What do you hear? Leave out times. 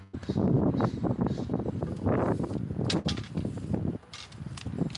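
Rustling and knocking as arrows are pulled from an archery target and gathered by hand.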